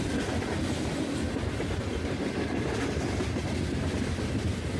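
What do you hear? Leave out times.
Railroad tank cars of a freight oil train rolling past. It makes a continuous rumble, with frequent knocks and clatter from the wheels and couplers.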